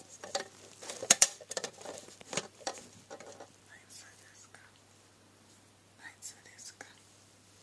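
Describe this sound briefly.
Rubber gloves being handled and rubbed close to the microphone.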